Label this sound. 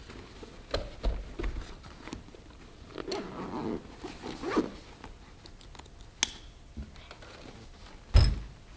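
wall clock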